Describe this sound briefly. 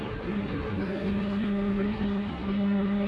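Excavator's diesel engine and hydraulics running steadily, heard from inside the cab: a strong hum with a higher whine above it, the pitch sagging briefly a few times as the arm and bucket work under load.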